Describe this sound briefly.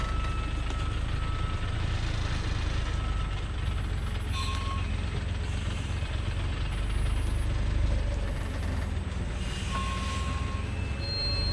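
Diesel engine of an old Thaco Forland truck loaded with acacia logs running slow and low as it creeps down a steep dirt slope, growing louder as it nears.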